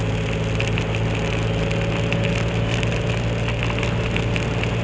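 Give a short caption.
Motorcycle engine running steadily at cruising speed under heavy wind rush, with the rapid crackling flutter of a cloth flag whipping in the wind right at the microphone.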